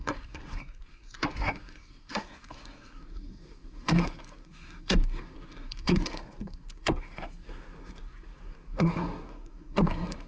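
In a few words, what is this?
knocking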